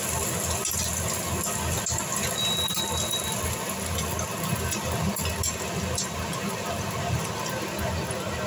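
Eggs frying in oil in a nonstick pan: a faint, steady sizzle with scattered sharp pops and spits.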